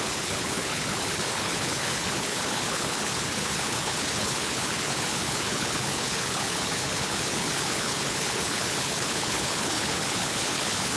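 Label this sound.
river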